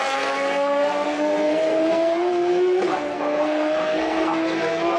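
Ferrari FXX-series V12 track car accelerating hard, its engine note climbing steadily, with a quick upshift about three seconds in before it climbs again.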